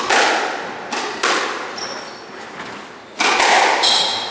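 Squash rally: the hard rubber ball cracking off rackets and the court walls about five times, each hit ringing in the court. Short high squeaks of court shoes on the wooden floor come about two seconds in and again near the end.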